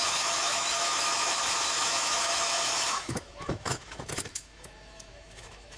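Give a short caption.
Electric heat gun running, a steady hiss of blowing air with a faint whine, as it heats a piece of PVC pipe until it goes soft.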